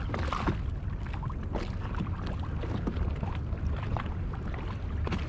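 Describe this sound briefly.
Wind buffeting the microphone and small waves slapping against a Sea-Doo jet ski's hull, with many short splashy knocks over a steady low rumble.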